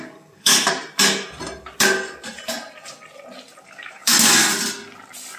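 Steel pan lid knocking and clattering against a pan several times, the loudest clatter about four seconds in as it comes off, over the bubbling of mustard fish gravy that has just come to the boil.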